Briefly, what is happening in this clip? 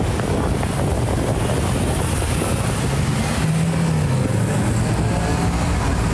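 Loud, continuous engine noise: a steady low hum that grows rougher.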